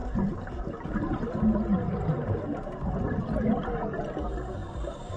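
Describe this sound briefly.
Underwater water noise picked up by a diver's camera, a steady rushing wash with bubbling gurgles, as from scuba exhaust bubbles.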